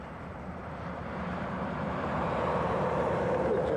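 A pickup truck towing a boat trailer drives slowly up close. Its engine and tyre noise grow steadily louder over the first three seconds and then hold.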